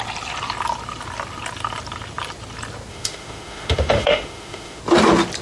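Ammonia trickling from a plastic gallon jug into a plastic measuring cup, a faint filling sound in the first second or two. About four seconds in comes a single sharp knock, the loudest sound.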